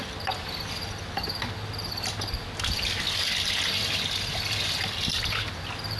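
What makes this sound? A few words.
pouring water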